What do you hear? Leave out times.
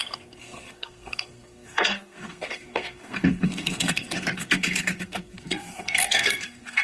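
Small metal clicks and clinks of a Milwaukee hole saw and its arbor being handled and fitted together, with a plastic kit case being rummaged.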